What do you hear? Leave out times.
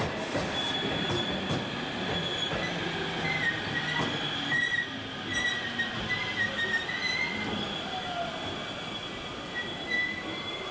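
JR West 225-series electric train pulling into a station platform and slowing to a stop. Its motor whine falls steadily in pitch over the running noise.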